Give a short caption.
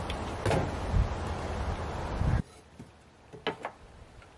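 Wind rumbling on the microphone with scattered sharp clicks and taps from handling a tape measure and wooden boards.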